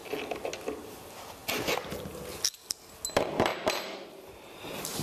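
Small metal clicks and clinks of hand tools and hardware: pliers pulling the pointed marking pivots out of a desk screen's frame, then parts and tools being handled on a wooden desktop, with a quick run of sharp clicks a little past halfway.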